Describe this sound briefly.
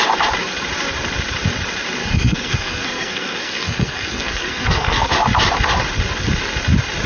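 Steady high-pitched insect drone, with irregular low rumbles and bumps.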